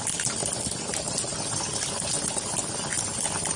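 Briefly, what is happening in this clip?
Spring water running from a stone spout and splashing on the stone below, a steady trickle full of small splashes and drips.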